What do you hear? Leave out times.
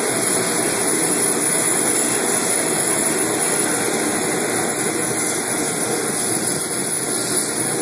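Jet aircraft engines running on an airport apron: a steady, constant noise with a thin high whine held over it.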